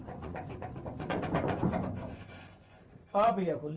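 Men's voices, ending with a short loud spoken exclamation a little over three seconds in.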